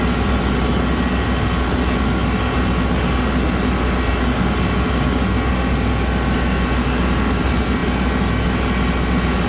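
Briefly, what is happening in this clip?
Kubota L3302 tractor's three-cylinder diesel engine and PTO-driven rotary cutter running steadily at working speed while mowing overgrown grass and weeds.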